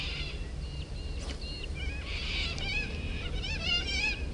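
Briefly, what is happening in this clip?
Birds calling and chirping from the bush around a creek, many short calls and trills overlapping through the whole stretch, over a steady low rumble.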